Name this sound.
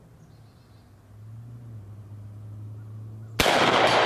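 rifle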